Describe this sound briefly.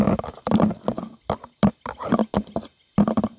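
Footsteps tramping through thick swamp grass.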